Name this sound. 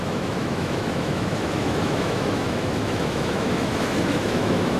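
boat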